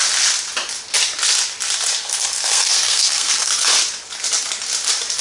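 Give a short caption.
Plastic packaging bag crinkling and rustling in close irregular bursts as it is handled and pulled off a folded sunshade hood.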